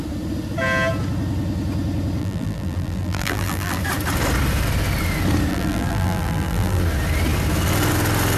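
Cruiser motorcycle engine running loudly, then pulling away and gathering speed, with wind and road noise rising from about three seconds in. A short horn beep sounds about half a second in.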